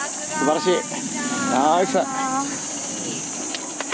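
A steady, high-pitched insect drone, with short excited voices over it twice.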